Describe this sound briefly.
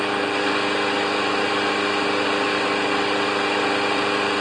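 Briggs & Stratton Quantum single-cylinder engine of a Craftsman push mower running steadily at a constant speed while its RPM is checked. The blade, which had been loose and knocking, is now tightened.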